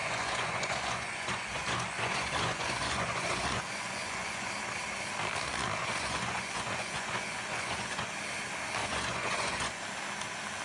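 Electric hand mixer running steadily, its two beaters whipping buttercream in a bowl. It stops at the very end.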